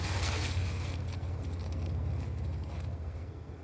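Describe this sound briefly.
Hands digging in soil and pulling up dry Jerusalem artichoke stalks: faint rustling, scraping and small clicks.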